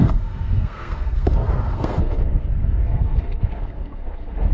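Stunt scooter wheels rolling over a concrete skatepark bowl with a steady low rumble, broken by a few sharp knocks of the scooter against the concrete, the loudest near the end.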